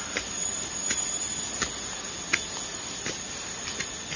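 A steady, high-pitched insect chorus, with footsteps on concrete steps about one every three-quarters of a second.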